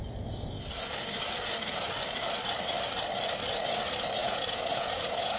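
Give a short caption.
Ice auger boring through early pond ice: a steady scraping grind of the blades cutting.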